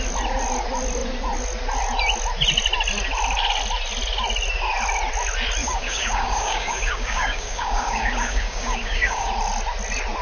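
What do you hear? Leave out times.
Evening bush chorus.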